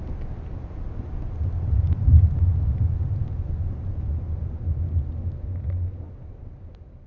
南田二號橋, Nantian, Daren Township - Stone area
On the coast, Stone area, Place the contact microphone in the stone crevice
Zoom H6+ contact mic
Taitung County, Taiwan, 23 April 2018